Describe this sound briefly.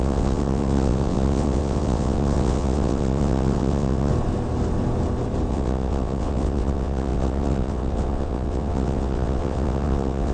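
Ducati Monster 620's air-cooled L-twin engine running at a steady cruise, its pitch drifting only slightly up and down.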